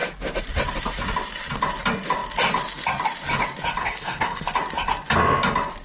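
Grilled cheese sizzling in a cast-iron skillet as a chef's knife saws through it and scrapes against the pan, with a wooden spatula holding it in place. There is a louder scrape of the knife on the pan near the end.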